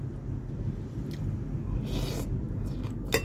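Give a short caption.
A person eating green papaya salad: chewing and biting, with a spoon clinking against the plate. Scattered sharp clicks.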